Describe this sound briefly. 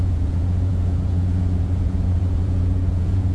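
Passenger ferry's engines running steadily at cruising speed, a deep even drone heard from the open rear deck, over a steady rushing of the wake and wind.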